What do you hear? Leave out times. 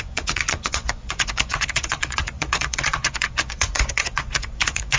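Rapid typing on a computer keyboard: a fast, uneven run of key clicks with a few short pauses.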